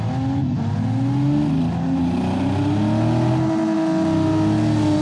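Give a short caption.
Several compact cars' engines revving hard and changing pitch at the same time as the cars drive and ram one another in a demolition derby.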